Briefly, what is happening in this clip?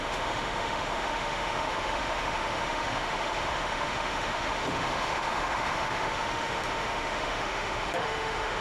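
Sewer vacuum truck's engine idling steadily.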